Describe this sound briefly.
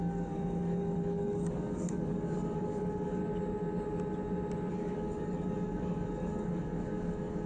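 Airbus A320 jet engines heard from inside the cabin while taxiing.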